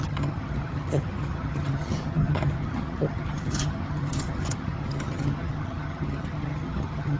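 Leaf and plastic wrapping being peeled off a nem chua (fermented pork roll) by hand, with faint scattered crackles and small clicks over a faint steady hum.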